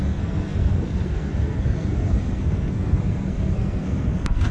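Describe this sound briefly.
Steady low rumble of a boat's engine running under way, with a hum and wind noise on the microphone.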